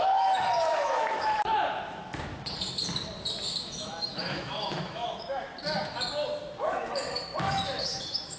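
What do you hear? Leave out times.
Live sound of a basketball game in a gym: players and spectators shouting and talking, with a basketball bouncing on the hardwood court, echoing in the hall.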